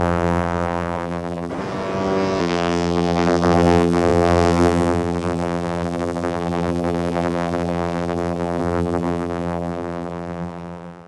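Steady rush of ocean waves. About two seconds in, a single long ship's horn blast holds one pitch for some three seconds. The sound fades out at the very end.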